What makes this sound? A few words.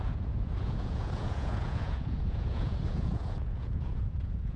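skis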